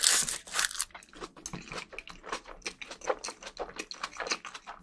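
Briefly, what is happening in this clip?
Close-miked mukbang eating: a spoonful of rice mixed with spicy crab marinade and crisp seaweed flakes is taken in.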